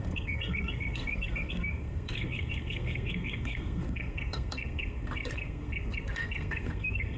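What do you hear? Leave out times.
A small bird chirping in quick, repeated series of short chirps that go on nearly throughout, with a few sharp knocks of a spoon against a pot.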